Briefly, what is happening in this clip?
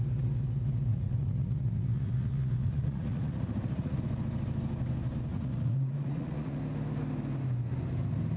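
Lifted Chevy K5 Blazer's engine running steadily under load as the truck crawls up steep slickrock.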